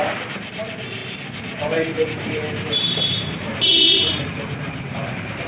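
Hand sanding of a scratched plastic motorcycle headlight lens (TVS): abrasive rubbing back and forth to take the scratches out. Two short high squeaks come about two and a half and three and a half seconds in, the second the loudest.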